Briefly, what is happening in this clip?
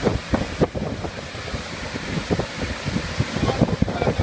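Wind buffeting the microphone on an open motorboat under way, over a steady rush of water along the hull; the loudness surges and dips with the gusts.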